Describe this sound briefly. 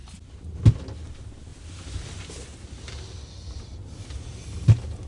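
Toothbrushing inside a truck camper, a faint scrubbing over the steady low rumble of storm wind against the camper. Two sharp thumps.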